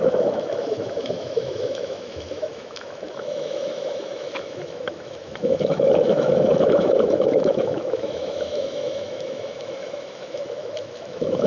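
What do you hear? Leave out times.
Scuba regulator exhaust bubbles heard underwater.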